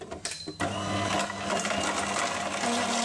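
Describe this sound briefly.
Electric auger (slow) juicer running with a steady motor hum while its screw grinds and crushes carrot pieces into juice.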